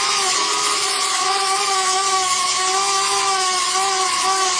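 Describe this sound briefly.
Small ducted FPV quadcopter's electric motors and propellers whining steadily, the pitch wavering up and down with the throttle.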